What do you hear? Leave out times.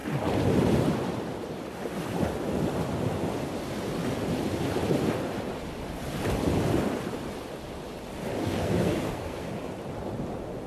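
Surf washing onto a shore.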